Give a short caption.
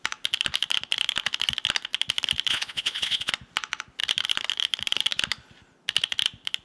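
Fast, continuous typing on a Keychron Q2 aluminium mechanical keyboard with a polycarbonate plate, 43 Studio OP Black linear switches and GMK Modern Dolch2 keycaps. The keystrokes come as a dense stream, broken by a few brief pauses.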